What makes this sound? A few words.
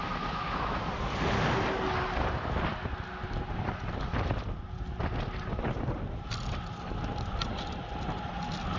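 wind noise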